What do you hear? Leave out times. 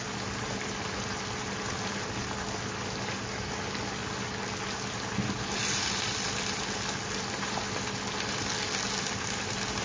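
Chicken pieces in a thick chilli-tomato sauce sizzling and bubbling gently in a frying pan, with a few faint clicks.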